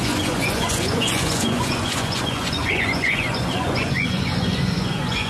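Birds chirping in short, scattered calls over a steady outdoor background hiss.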